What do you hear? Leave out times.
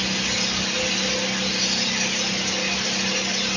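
Steady low hum of distant electric generators running during a widespread power blackout, with constant tones that never change. Behind it is an even hiss of light rain.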